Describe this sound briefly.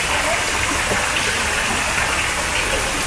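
A steady rush of running water, even and unbroken.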